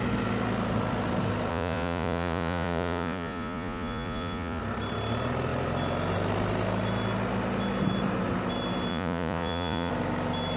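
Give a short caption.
A John Deere 210LE landscape tractor's 4.5-litre four-cylinder turbo diesel running, its engine speed rising and falling several times.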